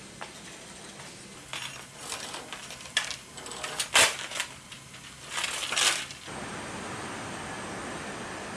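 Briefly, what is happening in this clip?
Steel tie-down chains clinking and clanking as a vehicle is chained to an aircraft's cargo floor.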